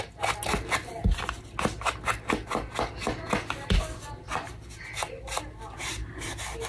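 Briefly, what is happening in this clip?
Ink blending tool dabbed and rubbed along the edges of a paper tag on a tabletop.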